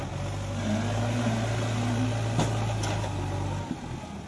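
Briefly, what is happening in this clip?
JCB backhoe loader's diesel engine running and revving up and down as the front loader bucket works gravel. After a cut, heavy diesel engines run under an excavator and tipper truck, with repeated short knocks and clatter.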